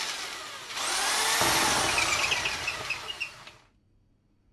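Corded drill turning a 52mm diamond core bit with its hammer action off, starting the hole through plasterboard. The drill starts at once, eases off, runs harder again about half a second in, and stops about three and a half seconds in.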